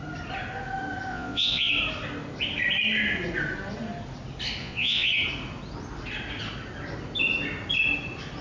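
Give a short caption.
Caged red-whiskered bulbuls calling back and forth in a territorial face-off between a lure bird and a wild-caught pair.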